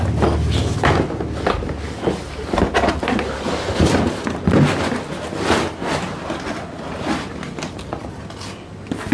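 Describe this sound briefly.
Irregular knocks, scrapes and rustling of cardboard and thermocol (styrofoam) packing being handled and pulled apart as a large box is unpacked.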